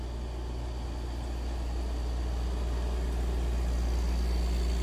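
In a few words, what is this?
diesel locomotive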